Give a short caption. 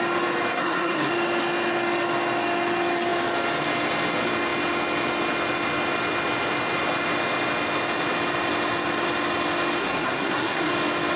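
Okamoto 12 x 24 surface grinder running.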